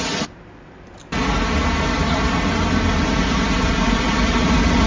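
Steady noise of heavy rain and flowing floodwater in a street. It drops away for under a second about half a second in, then comes back with a deeper low rumble.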